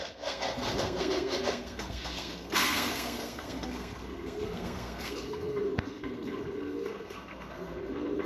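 Domestic pigeons cooing over and over, with sharp pecking clicks as they feed from a plastic tray. A brief loud rush of noise comes about two and a half seconds in.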